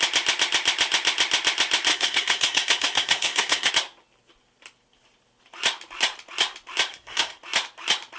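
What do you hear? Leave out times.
Crosman Pulse R71 MP5-style electric airsoft gun firing.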